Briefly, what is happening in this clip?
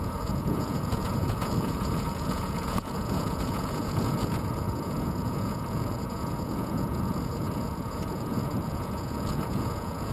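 Wind buffeting and road vibration on a handlebar-mounted GoPro action camera as the bicycle rolls along a paved road.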